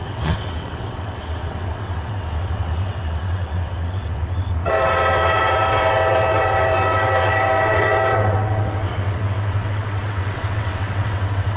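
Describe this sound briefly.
The Nathan K5LA air horn on a CSX SD40-3 diesel locomotive sounds a multi-note chord in two long blasts and one short blast, the long-long-short of a grade-crossing signal. Under the horn runs the steady rumble of the locomotive's EMD two-stroke diesel, which grows louder as the train approaches.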